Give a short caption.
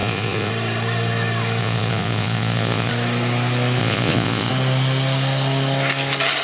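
Portable fire pump's engine running steadily at high revs, driving water through the hoses for the attack.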